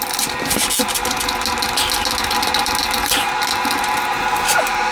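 Small precision screwdriver working the screws that hold the Bose HomeSpeaker 300's top panel: a run of irregular light clicks and scratches as the bit turns and scrapes in the screw heads, with one sharper click a little past the middle.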